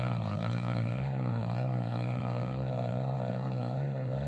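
Engine of a small pickup truck loaded with cassava, labouring in low gear over a rutted dirt track, its engine speed rising and falling slightly as it lurches over the ruts.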